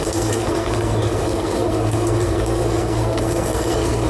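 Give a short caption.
Shielded metal arc (stick) welding with an E6013 rod on a small inverter welder: a continuous crackle and hiss of the burning arc, with frequent sharp pops.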